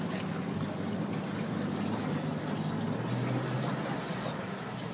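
Land Rover Defender's diesel engine running at low speed off-road, heard from inside the cab as a steady low drone, with the rumble of the vehicle over rough ground.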